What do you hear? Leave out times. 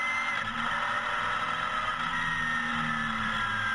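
Porsche 914 race car engine at racing speed, heard loud from inside the cockpit. Its revs climb under acceleration and fall away again several times, with short breaks at the gear changes.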